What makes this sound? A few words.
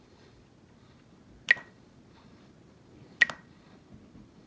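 radio transmitter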